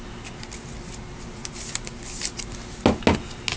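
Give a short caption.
Trading cards being handled and slid over one another, giving soft scrapes and small clicks of card stock.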